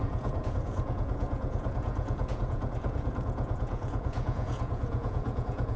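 Yamaha FZ150i motorcycle's single-cylinder four-stroke engine idling steadily at a standstill, a low, evenly pulsing rumble.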